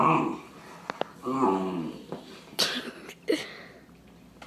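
Great Dane puppy making low whining grumbles and nasal huffs while holding still over a treat, with a few sharp clicks: two close together about a second in and a louder one near three seconds.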